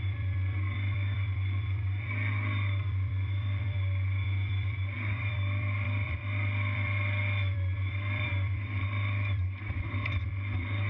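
Engine of a tracked Kanga mini skid steer running steadily as the machine works, with a few short clunks about nine and a half seconds in.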